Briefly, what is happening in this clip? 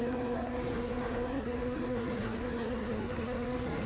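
Suzuki Hayabusa's inline-four engine cruising at a steady highway speed.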